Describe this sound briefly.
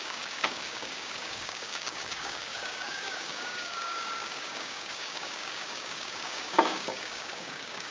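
A hand-held stone knocking on the top of a bamboo stake to drive it into the ground.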